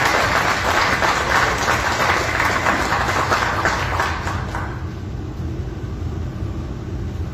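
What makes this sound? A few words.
applause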